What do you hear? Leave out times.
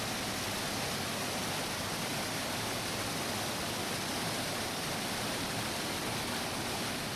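Water pouring over the gates of a stepped stone canal lock and rushing down the chamber: a loud, steady rush of falling water.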